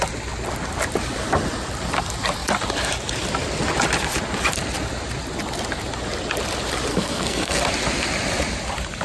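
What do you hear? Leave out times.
Clear plastic bag crinkling and rustling as it is handled and pulled open, with irregular sharp crackles throughout.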